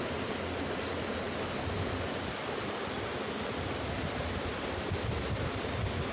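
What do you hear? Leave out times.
Steady rush of water from a rocky creek and waterfall, a continuous even noise.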